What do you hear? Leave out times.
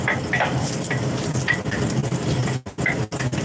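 Garlic and onion frying in a stainless steel wok, a light sizzle, while a wooden spatula stirs them.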